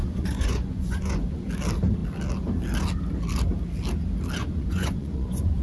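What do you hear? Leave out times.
Twisted cotton thread working over the skin in upper-lip threading.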